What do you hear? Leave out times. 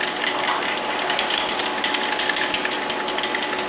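Zahm-Nagel SS-60 stainless carbonation tester being shaken hard by hand, its metal parts rattling and clattering in a fast, uneven rhythm. The beer is shaken to release its CO2 so that the tester's gauge gives the pressure and temperature reading for the carbonation check.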